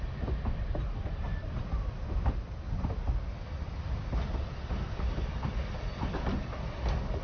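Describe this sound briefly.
Steel-wheeled passenger coaches and an open-air car rolling past close by, among them a 1911 Barney & Smith coach: a steady low rumble with irregular clicks and clanks of the wheels on the track.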